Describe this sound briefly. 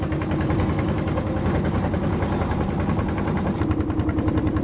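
Small wooden boat's engine running under way with a rapid, even chugging beat.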